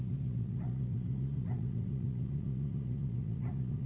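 Infiniti G37's 3.7-litre V6 idling through an aftermarket ARK exhaust: a loud, steady, low, evenly pulsing exhaust note at the tailpipes.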